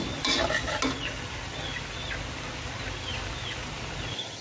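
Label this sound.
wok stir-frying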